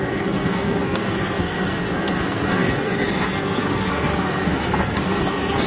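Range Rover Classic's V8 engine running steadily, heard from inside the cabin, with scattered knocks and rattles from the body as it drives over rough ground.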